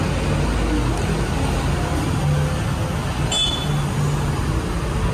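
Steady low rumble of motor vehicles or engine machinery, with one brief high squeak about three seconds in.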